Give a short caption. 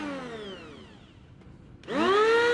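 Mollar CEP20600-U cordless electric planer run with no load.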